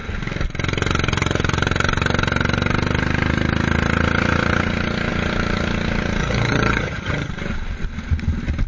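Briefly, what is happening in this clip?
Off-road motorcycle engine running hard as the bike is ridden over rough grass.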